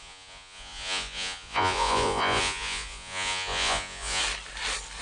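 Beef strips, onions and diced green bell pepper sizzling in a non-stick frying pan while being stirred with a silicone spatula. A faint steady sizzle at first gives way, about a second in, to repeated scraping stir strokes about every half second. The loudest strokes come about two and two and a half seconds in.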